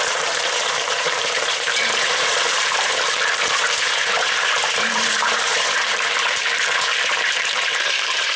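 A large piece of meat sizzling steadily in very hot refined sunflower oil in a kazan, with fine crackling spatters, as it sears to a crust.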